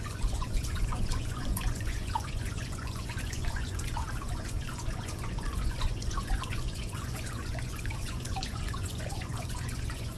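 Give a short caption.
Water dripping from a faulty tap into a sink: many small, irregular drips over a steady low hum.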